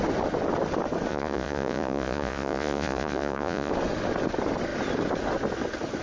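Hero Xpulse 200 4V's single-cylinder engine running as the motorcycle rides over a rutted dirt track. Frequent short knocks and rattles come from the bike over the bumps, with wind noise on the microphone.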